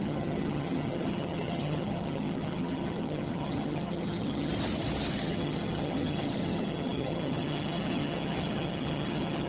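Steady low background rumble with a faint high steady tone, like room machinery or ventilation noise.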